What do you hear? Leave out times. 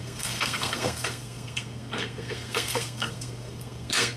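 Scattered light clicks and knocks of white PVC pipe shafts being fitted onto a Radio Flyer wagon's front.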